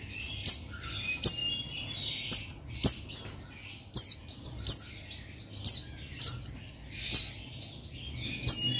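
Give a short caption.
Male white-eye (pleci buxtoni) singing its challenge call to rivals: quick clusters of short, thin, very high chirps, each note sliding down in pitch, following one another with brief gaps.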